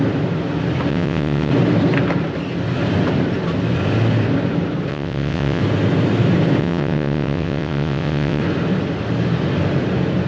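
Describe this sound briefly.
Toyota Tacoma pickup driving slowly on a rough off-road trail.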